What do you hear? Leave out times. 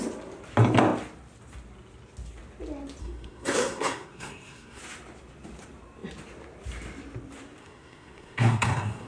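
A knife and utensils knocking and clinking on a cutting board as grilled chicken is cut up, irregular sharp clicks and knocks throughout, with short bits of talk in between.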